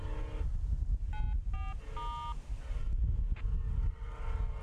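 A distant train horn sounds a chord in long blasts: one blast ends about half a second in and another begins near the end. Three short, higher single tones come between them. Wind buffets the microphone throughout.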